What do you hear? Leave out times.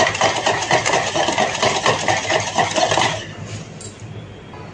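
A wire balloon whisk beats oil and powdered sugar in a bowl, with rapid scraping and clicking of the wires against the bowl, the sugar being dissolved into the oil.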